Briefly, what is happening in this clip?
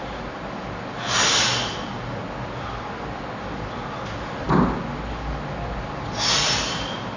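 One-arm kettlebell jerk reps with a 24 kg kettlebell.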